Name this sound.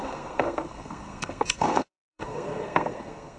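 tennis ball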